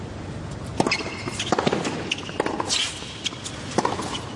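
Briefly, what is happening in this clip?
Tennis rallies on a hard court.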